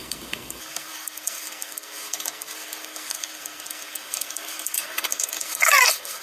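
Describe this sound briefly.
Scattered light clicks, taps and rattles of tools and small metal fittings as a small airbrush compressor is taken apart by hand.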